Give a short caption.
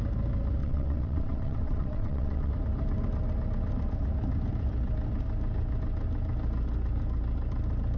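Beechcraft Sundowner's four-cylinder Lycoming O-360 engine running steadily at low power, heard from inside the cabin as the plane rolls along the runway after touchdown.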